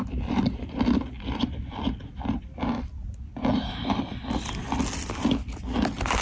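Close-up bites and chewing of crunchy baked starch: one sharp bite at the start, then steady crunching about three chews a second, crisper and louder from about halfway through.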